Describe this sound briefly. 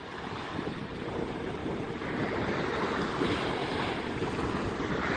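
Small waves breaking and washing up a sandy shore, with wind on the microphone.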